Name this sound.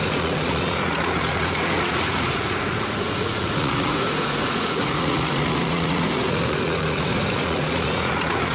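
tractor engine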